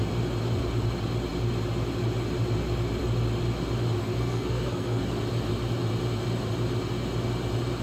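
Handheld heat gun running steadily, its fan blowing hot air onto heat-shrink tubing over a soldered wire splice, with a constant motor hum under the rush of air.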